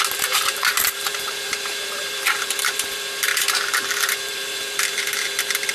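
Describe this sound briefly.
Metal handle tubes of a push reel lawn mower being assembled on a hardwood floor: scattered clicks, knocks and scrapes of tubing and small fittings.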